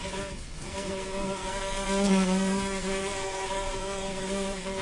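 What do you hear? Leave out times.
A fly buzzing in flight, a wavering drone with many overtones.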